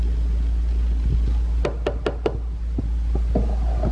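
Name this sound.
knocks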